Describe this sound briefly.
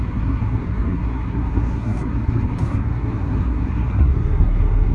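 Car driving slowly, heard from inside the cabin: a continuous low engine and road rumble whose deepest hum shifts between two pitches a few times.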